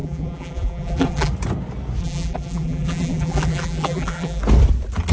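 A pickup truck's cab door is opened and then shut with one heavy thump about three-quarters of the way in. A few sharp clicks and knocks from the door and handle come before and after it, over a low steady engine hum.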